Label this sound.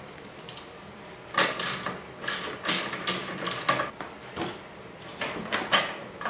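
ratchet wrench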